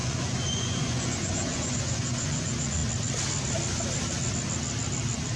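Steady low outdoor rumble, with a faint, fast, high-pitched pulsing trill through the middle and a single sharp click about three seconds in.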